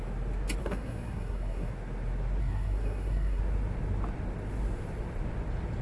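Car cabin noise while driving slowly: a steady low engine and road rumble, with a single sharp click about half a second in.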